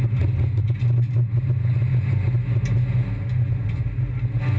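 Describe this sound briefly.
Kia Picanto race car heard on board: a loud, steady low drone of engine and road noise, with the engine note rising and falling as it is driven through the gears, and a few brief knocks.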